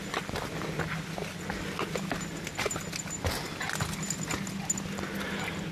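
Footsteps on stone steps and ground: a string of light, irregular knocks and scuffs, about two or three a second.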